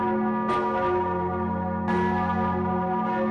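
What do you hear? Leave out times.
Church bells ringing in full swing, heard close up in the bell chamber beside the large Stephanus bell. Clapper strikes overlap.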